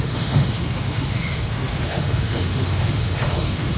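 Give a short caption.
Tropical forest ambience.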